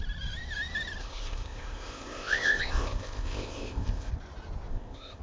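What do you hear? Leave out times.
High whine of small electric motors rising and falling in pitch, over wind buffeting the microphone, with a few dull thumps.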